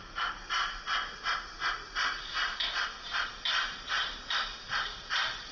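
Märklin H0 model of a DSB class E steam locomotive running, its built-in sound decoder playing an even beat of steam exhaust chuffs, nearly three a second, through the model's small loudspeaker.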